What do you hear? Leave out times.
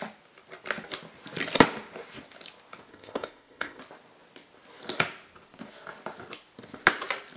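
Scissors cutting the packing tape on a cardboard shipping box and the cardboard flaps being handled, heard as irregular sharp snips and crackles.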